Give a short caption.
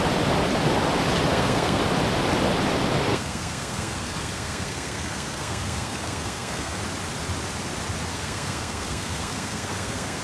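Steady rush of water from a small stream tumbling over rapids.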